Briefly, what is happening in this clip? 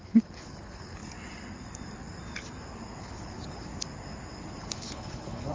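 Crickets chirping steadily.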